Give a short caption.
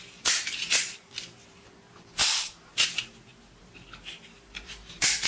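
Plastic toy sniper rifle handled and turned over: a run of sharp plastic clicks, knocks and short scrapes.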